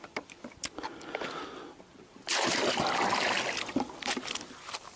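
Water splashing and sloshing, starting suddenly about two seconds in, after a few small knocks.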